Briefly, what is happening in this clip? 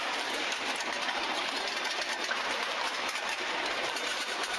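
Steel-ball skew rolling mill running steadily: a continuous, even mechanical din full of fine metallic clicking.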